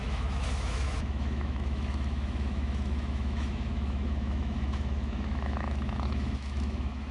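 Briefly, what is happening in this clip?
A pressure washer running steadily, a low engine hum under the hiss of a high-pressure water jet blasting wooden tables and paving slabs.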